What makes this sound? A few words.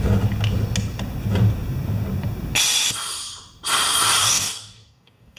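air hiss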